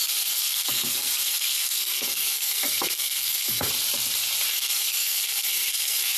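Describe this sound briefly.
Vegetables stir-frying in oil in a nonstick pan.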